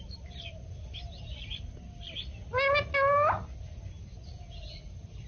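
A parrot calls twice, loudly, about halfway through, each call a clear pitched note rising slightly. Fainter short bird calls and chirps repeat about twice a second before it.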